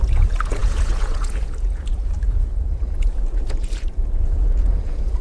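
Sea kayak moving through choppy water: paddle blades dipping and splashing, water lapping against the hull. Wind rumbles on the microphone throughout.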